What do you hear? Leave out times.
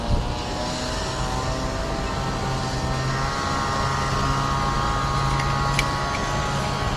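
Road traffic.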